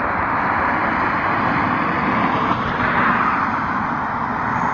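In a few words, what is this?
jet airliner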